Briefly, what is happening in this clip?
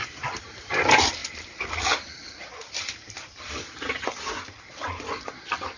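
A Rottweiler and a puppy play-wrestling.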